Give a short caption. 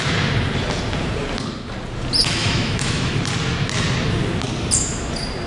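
Basketballs bouncing on a hardwood gym floor, irregular knocks from more than one ball being dribbled, with a couple of short high squeaks.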